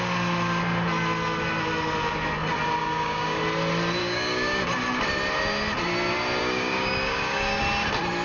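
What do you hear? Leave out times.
Porsche 991 GT3 Cup race car's flat-six engine heard from inside the cockpit.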